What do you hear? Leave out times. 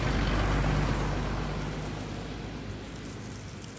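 A motor vehicle passing by.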